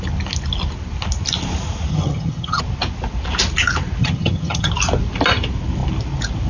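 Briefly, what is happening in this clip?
Boiled crawfish being eaten close to the microphone: shells cracked and peeled by hand, with chewing and biting.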